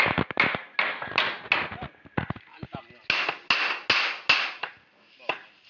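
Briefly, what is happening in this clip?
A hammer driving nails into a wooden board.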